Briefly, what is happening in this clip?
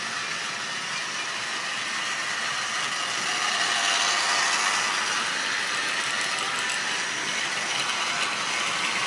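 Model railway train running on the track: a continuous mechanical rattle of wheels over the rails with the electric motor's whine.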